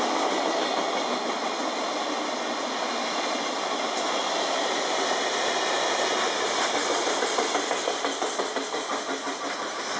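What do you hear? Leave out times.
Container freight train behind a pair of JR Freight EF64 electric locomotives running past, a steady rolling rumble of wagon wheels on rail.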